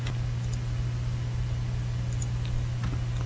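A few faint computer mouse clicks, scattered and irregular, over a steady low hum.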